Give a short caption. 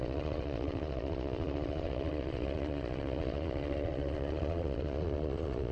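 Nova GTS1500 wood chipper running steadily with nothing being fed in, its engine holding an even speed.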